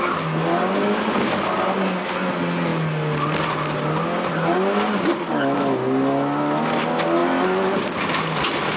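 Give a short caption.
Rally car's engine heard from inside the cockpit at racing speed, its revs climbing and dropping again and again with gear changes and corners, with tyre squeal at times.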